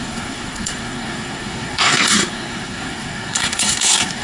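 Small metal tools and parts clinking during phone reassembly: a faint tick, one loud clatter about two seconds in, then a quick run of sharp clicks near the end.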